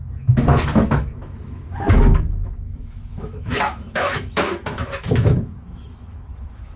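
Knocks and clatter of fishing rods and gear being pulled out over a pickup truck's bed liner, heard from a camera lying in the bed, with one heavy thump about two seconds in.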